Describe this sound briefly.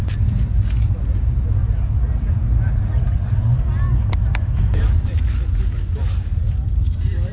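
Steady low rumble of outdoor ambience.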